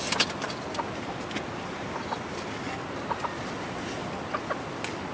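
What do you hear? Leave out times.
Chickens clucking now and then, with scattered short crackles of dry straw being handled.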